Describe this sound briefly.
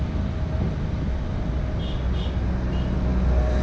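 Road traffic heard from a moving bicycle: a steady rumble of cars and other motor vehicles going by, with a few louder passes.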